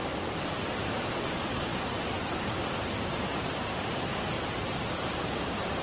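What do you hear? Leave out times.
Waterfall pouring down a rock face: a steady, unbroken rush of falling water.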